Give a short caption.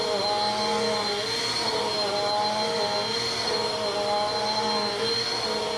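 Corded upright vacuum cleaner running steadily with a high whine.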